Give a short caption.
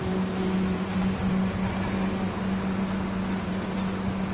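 An engine running at a steady speed: a constant low hum over a bed of noise, with a couple of faint clicks.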